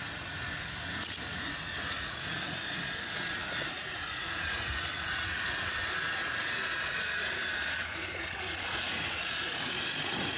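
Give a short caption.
Electric angle grinder running against the edge of a granite countertop slab, a steady whir with a few sharp clicks.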